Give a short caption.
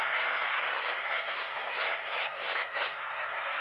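Small waves washing onto a sandy beach.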